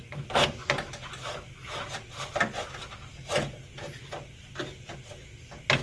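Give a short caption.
Irregular light knocks, clicks and scrapes as a motherboard is shifted about inside a PC case, its edge and ports rubbing against the metal I/O shield and case while it is lined up over the standoffs.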